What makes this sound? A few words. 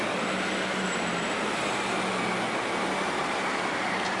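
traffic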